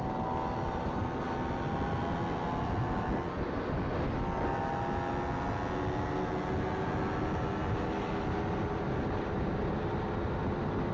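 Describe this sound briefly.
Kawasaki KR150 two-stroke motorcycle engine running under way, over heavy rushing wind and road noise.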